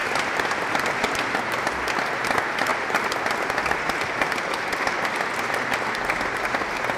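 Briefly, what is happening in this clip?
An audience applauding steadily, with dense, even clapping throughout, recorded inside a large church.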